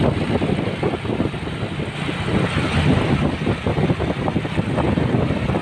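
Heavy MAN tractor unit's diesel engine running as it hauls a low-bed trailer at low speed, with a steady low rumble and wind buffeting the microphone.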